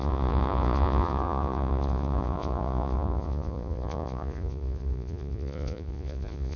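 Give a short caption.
Experimental tape-collage field recording.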